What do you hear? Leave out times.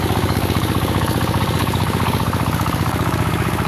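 Two-wheel hand tractor's single-cylinder diesel engine running steadily under load as its cage wheels churn through flooded paddy mud.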